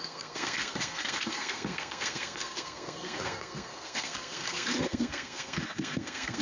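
Knocks and scrapes of a rubber tyre feeding trough being handled and moved in a pig pen, with short grunts from a pig about four and a half seconds in.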